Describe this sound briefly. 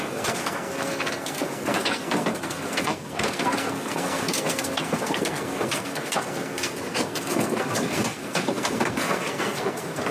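Excavator's diesel engine running under load, with a hydraulic whine that comes and goes as the bucket presses down. The bucket crushes corrugated galvanized steel sheeting, which clanks, creaks and crumples throughout.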